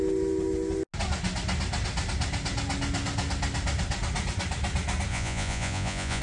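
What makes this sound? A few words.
steam whistle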